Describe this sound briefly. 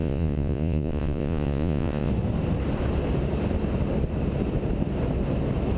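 BMW F650GS motorcycle engine running under way on a mountain road, heard from the bike itself with heavy wind rush over the microphone.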